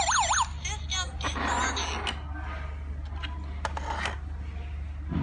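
Alarm host's built-in siren wailing in fast rising-and-falling sweeps, cutting off under a second in: the alarm has been triggered by the door contact. A few light clicks and handling of plastic and metal parts follow.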